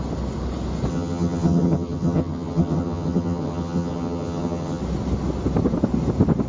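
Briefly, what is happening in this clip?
Ferry engine running with a steady low hum, with water and wind noise, as the ferry draws in to the pier.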